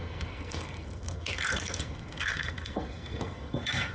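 A raw egg being broken open over a bowl: a few short, crunchy crackles of the shell being pulled apart, the sharpest near the end.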